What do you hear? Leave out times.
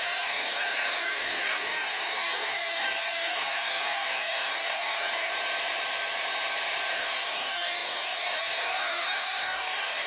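Sound decoders in HO-scale MTH SD70M-2 diesel models playing the drone of an EMD two-stroke V16 prime mover through their small speakers, a steady hissy running sound, mixed with the train rolling on the track. A few brief faint tones come and go.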